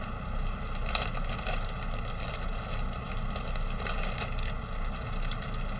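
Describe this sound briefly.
Thin clear plastic bag crinkling and rustling as a sprue of clear plastic parts is worked back into it by hand.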